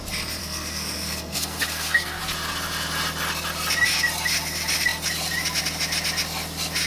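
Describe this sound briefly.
A small electric air compressor running with a steady hum while a long-nozzle blow gun hisses in surging blasts, blowing water off a freshly washed engine block's cylinder walls to dry them.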